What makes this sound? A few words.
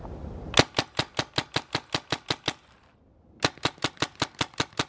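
paintball gun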